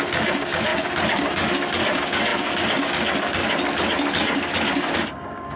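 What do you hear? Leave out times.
Slow-running 22 HP Mughal 'kala engine' diesel running under way, a loud, fast, even mechanical clatter of knocks.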